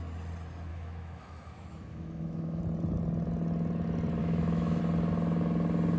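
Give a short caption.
Diesel semi tractors on the road.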